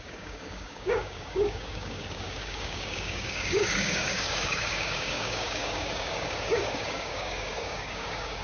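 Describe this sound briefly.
Bachmann OO gauge model trains running on garden railway track: a steady rolling rumble of wheels and motors on the rails.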